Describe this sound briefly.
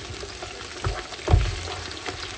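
Browned onions with whole spices and freshly added garlic and ginger sizzling in a pot, stirred with a spoon that knocks against the pot now and then.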